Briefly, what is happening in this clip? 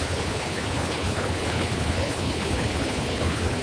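A waterfall and the whitewater creek below it pouring over rocks: a steady rush of water with no breaks.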